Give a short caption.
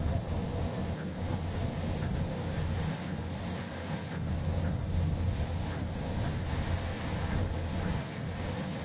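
Tokyo Monorail 10000-series rubber-tyred straddle-beam train running along its guideway, heard from inside the front of the car: a steady low running drone.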